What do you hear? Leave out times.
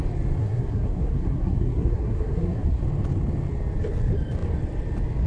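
Indian Challenger motorcycle's 1768 cc V-twin running at low speed on a dirt track, under a heavy, steady low rumble.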